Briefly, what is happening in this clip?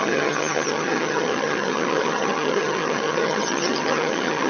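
Black redstart singing.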